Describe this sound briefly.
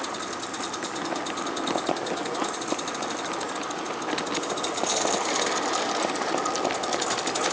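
Roundhouse Elsa live-steam garden-railway locomotive running under steam, its exhaust beating in a rapid, even chuff, with a few sharper clicks along the way.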